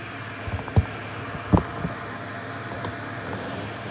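Steady room hum with a few dull bumps from the recording device being handled; the loudest come about a second in and just before two seconds.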